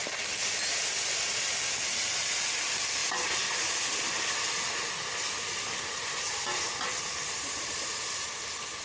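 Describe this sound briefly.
Pork pieces sizzling steadily in their rendered fat in an aluminium pot, with a few sharp clicks now and then.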